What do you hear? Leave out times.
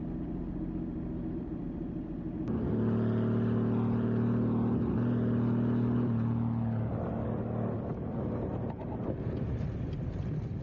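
Nissan 240SX's turbocharged RB20DET straight-six driving hard on dirt, heard in several short clips.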